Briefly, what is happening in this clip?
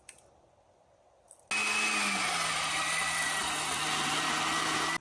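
A few faint knocks of a spoon against a glass baking dish.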